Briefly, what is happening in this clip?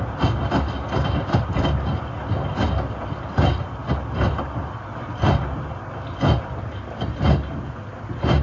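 Miele W2573 front-loading washing machine tumbling a load of microfiber cloths in its main wash.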